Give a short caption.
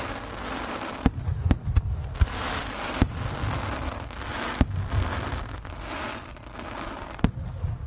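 No. 5 (about 15 cm) aerial fireworks shells bursting in quick succession, about a dozen sharp booms at uneven intervals, some paired close together. Deep rumbling echoes follow the booms, and a hissing noise swells and fades between them.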